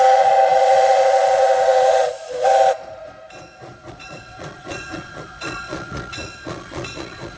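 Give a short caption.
Steam whistle of a 1928 coal-burning 0-4-0 tank locomotive blowing the grade-crossing signal: two long blasts, a short one and a final long one, several notes sounding together, the pitch sliding up as the first blast opens. After the whistle the engine passes close by with its exhaust chuffing in a steady rhythm and steam hissing.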